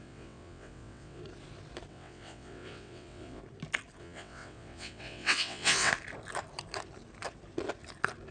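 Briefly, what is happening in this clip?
Mung dal papad being bitten and chewed close to the microphone.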